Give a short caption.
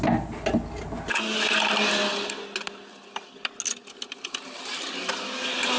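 Ratchet wrench clicking in quick, uneven runs as it turns a bolt on a van's front shock absorber mounting.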